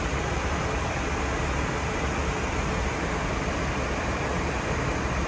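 Steady cabin noise of an Airbus A320 in flight: an even rush of engine and airflow noise with a low rumble underneath.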